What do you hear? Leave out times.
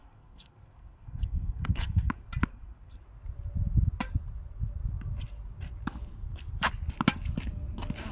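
Tennis balls struck by rackets and bouncing on an outdoor hard court: a series of sharp pops during a rally and serve.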